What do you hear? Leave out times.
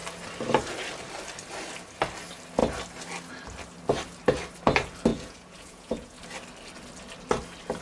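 Wooden spatula stirring a thick sauce in a nonstick frying pan.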